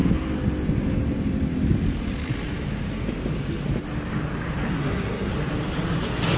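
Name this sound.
vehicle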